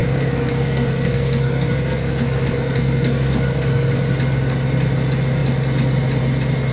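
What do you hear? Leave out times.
Manitex 50128 boom truck's engine running steadily to power the crane while it lifts a load, heard from inside the crane's cab.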